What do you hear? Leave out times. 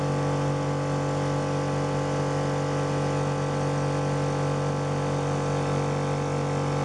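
Parkside 24-litre oil-lubricated piston air compressor running steadily on its first run, a constant droning whine as it pumps up its empty tank.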